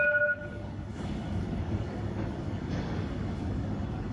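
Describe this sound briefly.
Electric light-rail tram moving along the platform: its traction whine rises and falls in pitch several times over a steady running rumble.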